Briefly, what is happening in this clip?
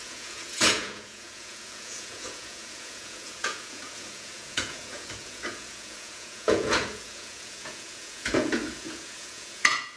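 Kitchen tap turned on and running into a stainless-steel sink while dishes are washed, with scattered clinks and knocks of cutlery and crockery against the sink.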